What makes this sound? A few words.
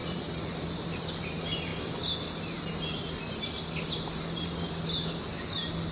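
babbler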